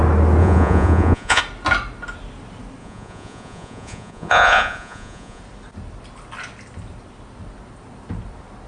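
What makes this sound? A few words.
glass jug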